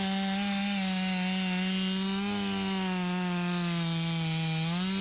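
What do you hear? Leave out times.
Large Stihl chainsaw at full throttle cutting through a thick mountain ash trunk.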